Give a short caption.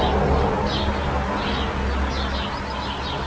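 Small birds chirping, many short quick chirps in a row, over a steady low background noise.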